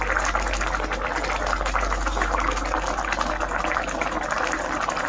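Thai green curry of pork in coconut milk simmering in a pan, a steady fine bubbling and crackling. The coconut milk has been cooked down until its oil has separated.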